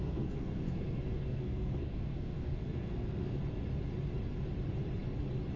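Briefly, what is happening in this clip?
Steady low rumble on the flight deck of a Boeing 777 climbing out just after takeoff: engine and airflow noise.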